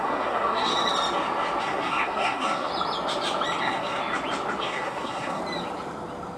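Birds chirping repeatedly over the steady hum of an approaching electric multiple unit train; everything fades down near the end and cuts off.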